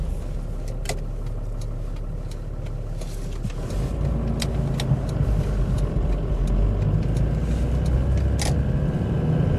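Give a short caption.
The Toyota Land Cruiser HJ61's 12H-T four-litre turbo diesel inline-six, heard from inside the cab while driving. It drones steadily.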